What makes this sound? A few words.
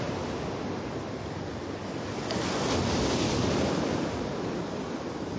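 ocean waves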